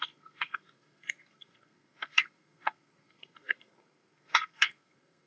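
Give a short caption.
Computer keyboard typing: about a dozen faint, sharp keystrokes at an uneven pace, some in quick pairs.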